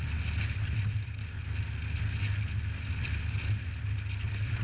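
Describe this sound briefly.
Suzuki Samurai 4x4 driving at road speed: steady engine and road noise, heavy in the low end.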